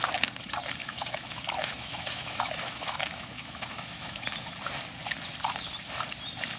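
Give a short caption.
A herd of wild boar feeding and scuffling over food.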